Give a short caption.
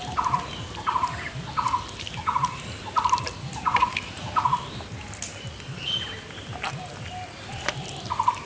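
A bird calling over and over.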